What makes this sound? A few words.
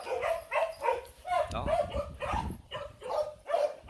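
dog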